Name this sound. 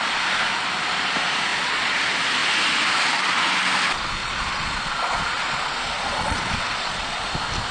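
road traffic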